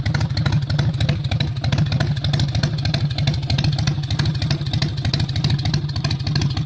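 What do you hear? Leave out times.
Rat rod motorcycle's V-twin engine running steadily with a rapid, even exhaust pulse.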